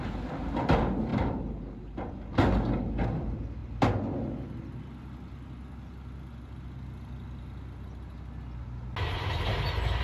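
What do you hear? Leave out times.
Rock tipping out of a raised dump-truck bed.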